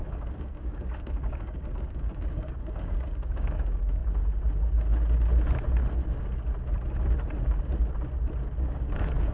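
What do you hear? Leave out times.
Jeep Wrangler YJ driving over a rough gravel dirt road, heard from inside the cab: a steady low rumble of engine and tyres with frequent short knocks and crunches from the rough surface.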